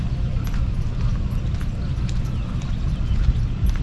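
Wind rumbling steadily on the camera's microphone outdoors, with scattered light irregular clicks and footfalls on concrete as the camera is carried along.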